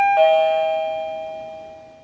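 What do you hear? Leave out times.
A two-note descending chime, a 'ding-dong': a higher note.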